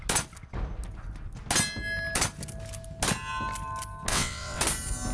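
Pump-action shotguns firing a string of about six or seven blasts, some overlapping, from several shooters on a line. Several shots are followed by a metallic ringing that holds for a moment, each at a different pitch.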